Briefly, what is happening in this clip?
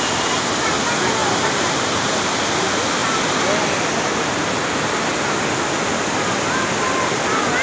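Steady rushing of a waterfall, an even noise that holds at one level throughout, with faint voices of people scattered over it.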